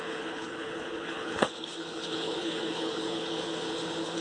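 Steady mechanical hum, with one sharp click about one and a half seconds in.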